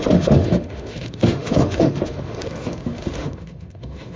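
Plastic parcel wrapping and packing tape crinkling and tearing as they are pulled off a cardboard box by hand: a quick, irregular run of rustles and rips that dies down about three and a half seconds in.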